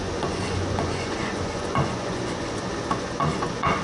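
Oil pastel rubbing across paper in coloring strokes, a faint scratchy sound, with a few light clicks of the stick against the paper and table.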